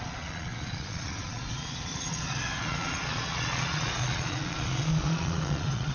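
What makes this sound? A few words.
RC car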